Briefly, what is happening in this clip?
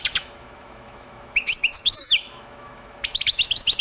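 Small songbirds chirping and trilling in quick, high-pitched calls, one after another.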